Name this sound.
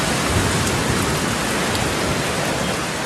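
rain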